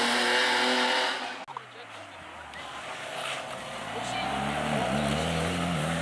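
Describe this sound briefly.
Rally car engines revving hard as several cars in turn accelerate through a tight corner. Each engine's pitch climbs and drops again and again with the gear changes, and sharp cuts join one car to the next.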